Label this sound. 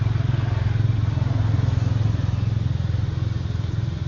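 vehicle horn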